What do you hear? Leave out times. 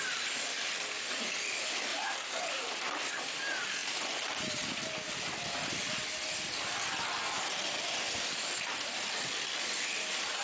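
Slot cars racing round a multi-lane track: a steady whirring and hiss of their small electric motors and guide braids on the rails, with a few sharp clicks and faint background chatter.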